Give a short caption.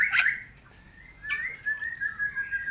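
Bali myna singing: a varied run of warbling, gliding whistles mixed with sharp clicks and harsh squawk-like notes.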